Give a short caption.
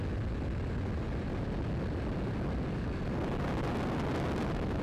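Motorcycle under way: a steady, loud rush of wind on the microphone mixed with the engine running, with a few brief surges of noise.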